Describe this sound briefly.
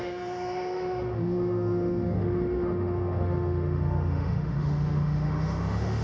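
Racing motorcycles passing at speed through a corner, several steady motor tones drifting slowly in pitch.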